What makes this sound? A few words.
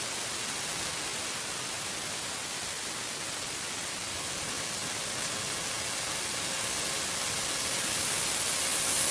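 noise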